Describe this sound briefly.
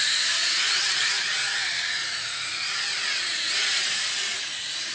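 Small FPV quadcopter's motors and propellers whining, the pitch sliding up and down as the throttle changes.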